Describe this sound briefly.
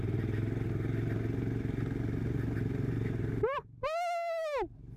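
Motorcycle engine running steadily while the bike is ridden over a rough dirt track.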